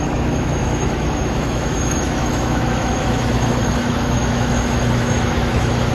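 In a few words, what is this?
truck engine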